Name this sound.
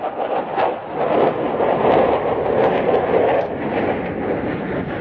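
fighter jet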